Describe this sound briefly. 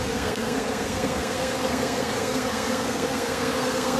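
Honey bees massed on the bottom board of a top bar hive, buzzing as a steady, unbroken hum.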